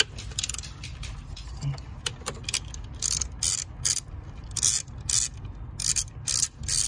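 Socket ratchet clicking in several short runs as the 13 mm nut on the alternator's positive cable terminal is undone.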